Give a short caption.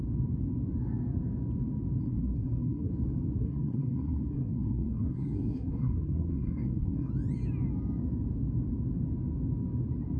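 Steady low rumble of a Boeing 737 MAX 8 in flight, heard inside the passenger cabin, with a faint steady high hum.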